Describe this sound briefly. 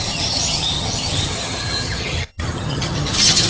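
Small birds chirping and twittering.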